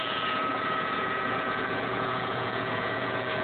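Steady low electrical hum and hiss, with a few faint high tones held steady throughout; no distinct events.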